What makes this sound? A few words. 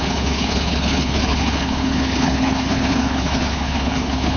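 road roller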